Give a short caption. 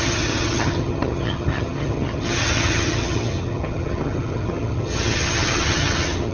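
Someone blowing up an air mattress by mouth.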